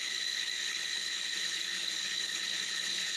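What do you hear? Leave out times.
Electric food processor motor running with an even, unchanging whine while vegetable oil is drizzled in through the lid, blending garlic, salt and lemon juice into an emulsified garlic sauce.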